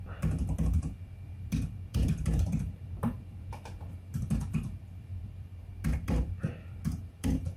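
Computer keyboard being typed on: irregular runs of key clicks with short pauses between them.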